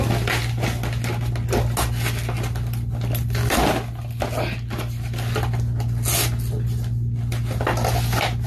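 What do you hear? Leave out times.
Irregular clicks and light crinkling of plastic toy packaging being handled off-camera, over a steady low hum.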